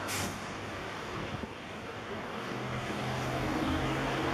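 Street and vehicle noise heard from a San Francisco cable car: a continuous rumble and clatter, a short hiss a moment in, and a low engine hum from a vehicle that builds up over the second half and is loudest near the end.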